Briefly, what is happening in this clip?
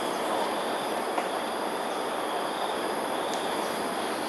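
A chorus of crickets or similar insects chirring steadily in several unbroken high-pitched tones, with a couple of faint ticks.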